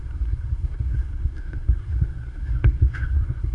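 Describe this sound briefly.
Low rumbling wind and handling noise on a moving camera's microphone, with a few faint clicks and a faint steady high tone in the background.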